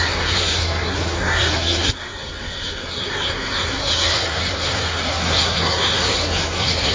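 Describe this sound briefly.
Large flock of rose-ringed parakeets calling in a dense, many-voiced chatter.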